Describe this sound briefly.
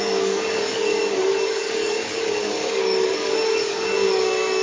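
Hoover Elite Rewind upright vacuum cleaner running steadily with a motor whine, its pitch dipping briefly now and then as it is worked over the floor.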